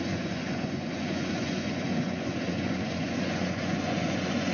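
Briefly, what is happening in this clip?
Tracked rice combine harvester running steadily while cutting and threshing, its engine and machinery a continuous drone.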